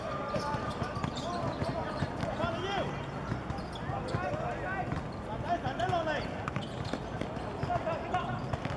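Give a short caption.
Football players shouting and calling to each other during play, with the ball being kicked and bouncing on the pitch from time to time.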